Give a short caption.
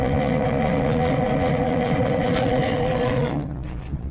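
Electric motor of an on-load tap changer's motor drive unit (HM SHM-D) running through one tap change.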